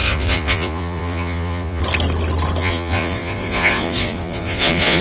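Light clicks and rattles from a salvaged circuit card and its loose wiring being handled and tugged. A steady low hum runs underneath and stops about three and a half seconds in.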